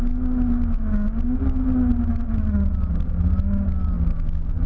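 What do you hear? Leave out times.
Honda Civic's K20 four-cylinder engine heard from inside the cabin under hard track driving.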